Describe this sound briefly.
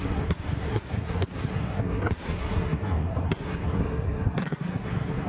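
Daytime fireworks barrage.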